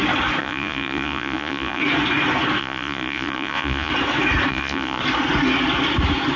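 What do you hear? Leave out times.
Steady rush and gurgle of water circulating in a reef aquarium, with a low hum underneath. A few dull knocks come through.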